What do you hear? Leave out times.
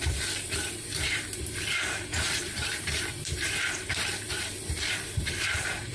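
Popcorn kernels being stirred in hot oil in a stainless steel pot with a silicone spatula: irregular scraping and kernels clicking against the pot bottom over a faint sizzle. The kernels are swelling and yellowing but have not yet started to pop.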